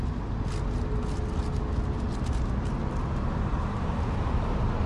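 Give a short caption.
City street traffic: cars passing with a steady low rumble and a faint engine hum now and then.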